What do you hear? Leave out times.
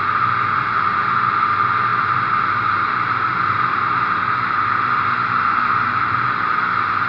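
Sportfishing boat running fast: a steady engine drone under the rush of wind and churning wake water.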